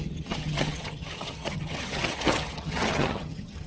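Tent footprint groundsheet rustling and crinkling as it is handled and unfolded, in a quick irregular run of strokes.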